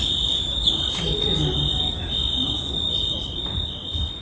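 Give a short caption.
Crickets chirping.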